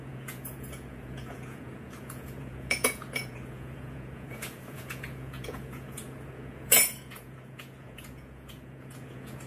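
Cutlery clinking against dishes at a meal: scattered small clicks, a quick run of three sharp clinks about a third of the way in and a single louder clink about two-thirds of the way in, over a steady low hum.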